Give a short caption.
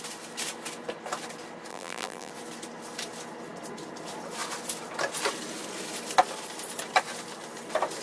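Scattered clicks, knocks and rustles of packing being handled: bagged parts, styrofoam inserts and sheet-metal stand pieces lifted out of a saw's shipping box, with a few short squeaks.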